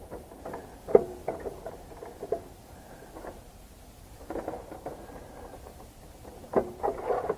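Scattered small clicks, taps and rustles of hands and pliers working on the wires of a heat pump's contactor. The sharpest click comes about half a second in, and a cluster of them near the end.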